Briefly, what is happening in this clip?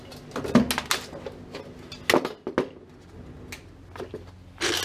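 Irregular knocks and clanks of metal tools and parts being handled.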